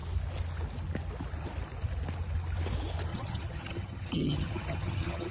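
Footsteps on a rocky shoreline path over a steady low rumble, with faint scattered clicks. A short, louder sound about four and a half seconds in.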